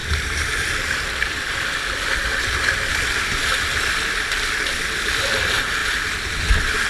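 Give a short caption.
Whitewater rushing and churning around a kayak running a shallow river rapid, with paddle splashes.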